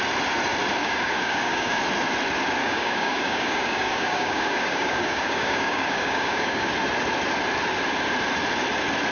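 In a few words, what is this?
passenger train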